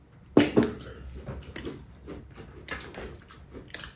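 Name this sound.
mug and pouring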